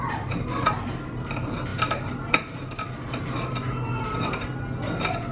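Kitchen utensil and dishes clinking and scraping while stuffing is spooned into mushroom caps: scattered light clinks, the sharpest about two seconds in.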